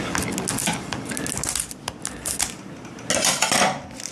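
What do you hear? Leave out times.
Clear plastic wrap on a small cardboard box crinkling and tearing as fingers pull it off, in irregular crackly rustles.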